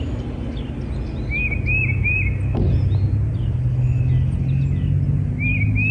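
Car door of a Toyota RAV4 hybrid shut once, a short sharp thud about three seconds in, while songbirds chirp in short runs of two or three. A low steady hum sits underneath.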